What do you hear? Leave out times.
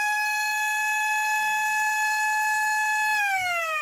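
Blast warning siren sounding before a rock blast: it winds up, holds one steady note.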